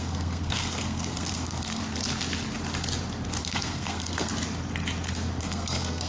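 Foil wrapper of a Pokémon TCG booster pack crinkling and crackling in the hands as it is handled and torn open, with irregular sharp crackles throughout.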